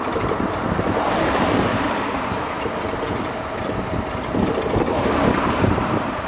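Steady wind noise on the microphone over the running of an open electric tourist train. It swells a little about one and a half seconds in and again near the end.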